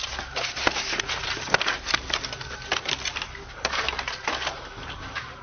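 Rapid, irregular clicks, knocks and rustling of an officer's footsteps and rattling duty gear right against a body-worn camera's microphone as he moves fast, thinning out near the end.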